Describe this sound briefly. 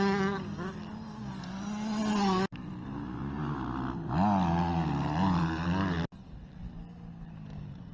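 Motocross motorcycles accelerating hard past close by, engine pitch climbing, breaking at each gear change and climbing again, loudest as each bike goes past. The sound cuts off abruptly several times, jumping from one pass to the next.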